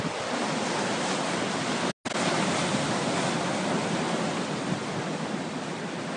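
Rough storm-driven surf washing and breaking against a rocky seawall, a steady rush of noise. It cuts out for a split second a little over one and a half seconds in.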